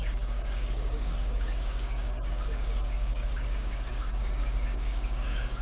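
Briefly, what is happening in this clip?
Steady low background hum, with no distinct sound events.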